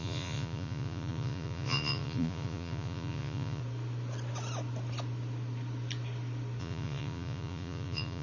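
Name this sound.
chopsticks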